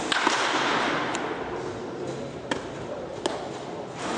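Baseballs smacking into leather gloves during catcher practice: five sharp single cracks, irregularly spaced, over a steady rushing background.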